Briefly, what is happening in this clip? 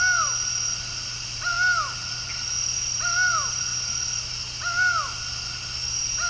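Laughing falcon (acauã) calling.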